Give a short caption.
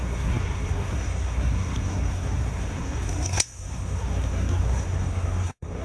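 A golf club striking a ball.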